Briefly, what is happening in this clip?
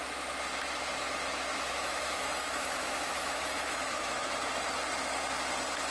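Fendt 936 Vario tractor's six-cylinder diesel engine running steadily under ploughing load, slowly growing louder.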